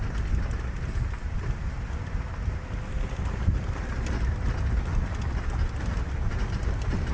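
Safari vehicle driving along a dirt forest track: a steady low rumble of engine and tyres, with wind buffeting the microphone.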